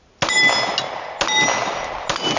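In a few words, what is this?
pistol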